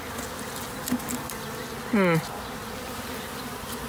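Honeybees at an open hive buzzing in a steady drone. A brief vocal sound from a person comes about two seconds in, with a few light clicks.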